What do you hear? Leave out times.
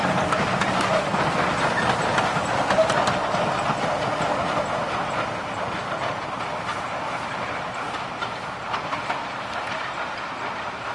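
Class 03 diesel shunter hauling a short train of coaches past, its engine running and the wheels clattering over the rail joints.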